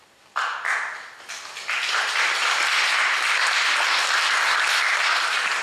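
Audience applause breaking out about half a second in, swelling into steady clapping and tailing off near the end.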